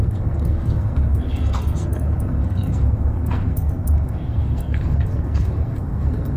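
Japanese Spitz eating chicken tenderloin treats from a stainless steel bowl: scattered soft clicks and crunches of chewing, with a slightly louder burst of it near the end, over a low steady hum.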